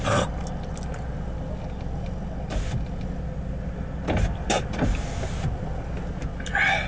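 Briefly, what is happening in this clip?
Handling noise inside a car cabin: a handful of sharp knocks and rustling as the person moves about in the seat, over a steady low hum.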